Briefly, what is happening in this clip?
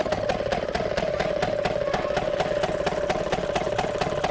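Small single-cylinder two-stroke engine of an antique garden tractor running under way, firing in a rapid stream of exhaust pops over a steady mid-pitched hum.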